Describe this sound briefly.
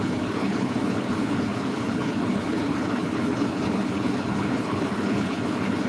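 Steady, unchanging low hum of kitchen background noise while a pot is on the boil.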